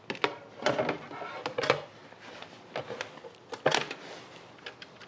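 A vinyl record being handled and set down onto a turntable platter: a string of irregular clicks and knocks with light rubbing between them.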